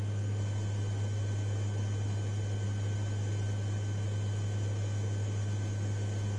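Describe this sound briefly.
Steady drone of turboprop aircraft engines and six-bladed propellers heard inside the cabin, a deep hum with fainter steady whining tones above it.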